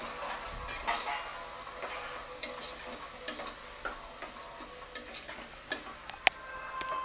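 A steel spoon stirring and scraping onions, green chillies and tomatoes frying in oil in a pressure cooker pot. There is a soft sizzle and scattered light clicks of the spoon against the pot, with one sharper click near the end.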